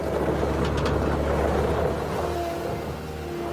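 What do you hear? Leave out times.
CAT 262C skid steer loader running and maneuvering on gravel: a steady engine drone with whining tones that shift in pitch as it drives.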